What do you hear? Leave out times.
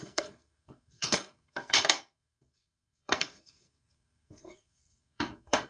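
Wooden drawer parts and panel stock handled on a workbench: irregular knocks, taps and scraping, with a few sharp louder knocks.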